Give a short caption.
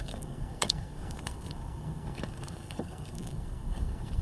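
Hands scooping and squeezing wet mud in a plastic tarp sack.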